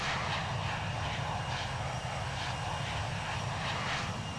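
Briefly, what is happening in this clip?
Boeing 737-700's CFM56 turbofan engines spooling up to takeoff thrust.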